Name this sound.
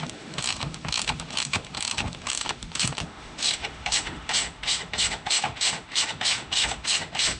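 ratchet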